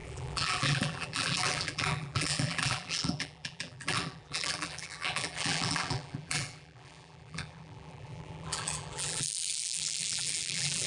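Irregular splashes and clicks at a stainless-steel sink, then, from about two-thirds of the way through, a steady stream of tap water falling on the sink floor and running away freely down the freshly cleared drain.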